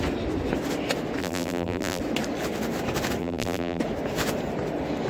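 Footsteps on a stony mountain trail, sharp irregular crunches about three a second, over a steady rushing noise.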